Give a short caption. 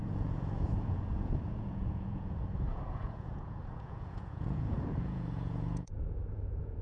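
Cruiser motorcycle engine running steadily under way.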